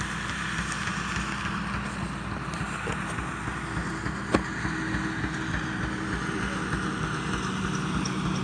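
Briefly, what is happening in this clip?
A horse's hoofbeats as it runs, with a steady engine hum throughout.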